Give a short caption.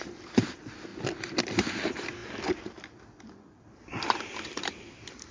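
Handling noise: rustling and irregular sharp clicks close to the microphone.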